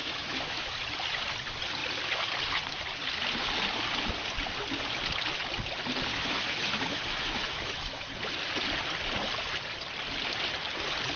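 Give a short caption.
Water rushing and splashing along the hull of a wooden sailing canoe moving through choppy water.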